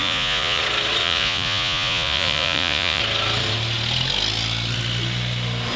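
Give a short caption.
A USPS mail delivery truck's engine running at low speed, idling and moving off, a steady low hum over road noise.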